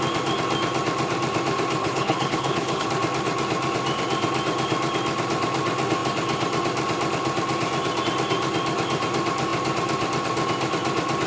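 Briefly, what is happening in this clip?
CNY E900 embroidery machine stitching a design in its hoop: a rapid, even needle clatter over a steady motor whine.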